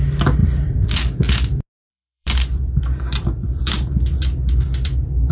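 Domino tiles clicking and clacking against each other on a tabletop as they are shuffled face-down and slid out to be picked, in many quick irregular clicks. The sound cuts out completely for about half a second about two seconds in.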